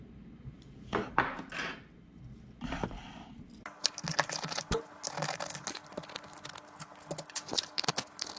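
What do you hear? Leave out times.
Thin plastic food container being handled and rubbed by hand: a few scattered clicks.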